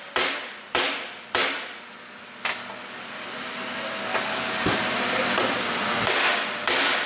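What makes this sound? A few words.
hammer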